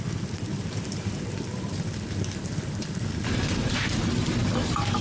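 Egg and minced-pork omelette frying in oil in a wok: a steady sizzle with scattered small crackles over a low rumble, growing louder about three seconds in. A short clatter of kitchenware a little after five seconds.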